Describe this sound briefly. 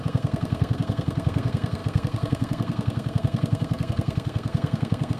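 Small engine running steadily with an even, rapid chugging.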